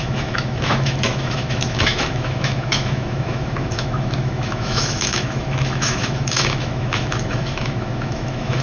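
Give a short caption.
Close-up eating sounds: chewing stir-fried noodles and lobster, with scattered small mouth clicks and smacks.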